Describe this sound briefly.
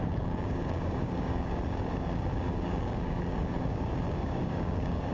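Steady drone of a light single-engine propeller airplane in flight, mixed with wind rushing over a camera mounted under the wing.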